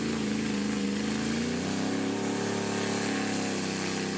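Lifted mud-bog pickup truck's engine running hard under heavy load as it churns through a mud pit. The pitch wavers, then steps up a little under two seconds in and holds steady.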